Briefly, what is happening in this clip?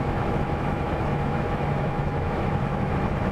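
LiAZ-5250 bus cruising on a highway, heard from inside the cabin: a steady engine and road drone with a whine that drifts slowly in pitch.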